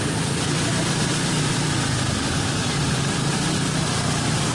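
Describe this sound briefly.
Steady low rumble of distant engine traffic, unbroken throughout.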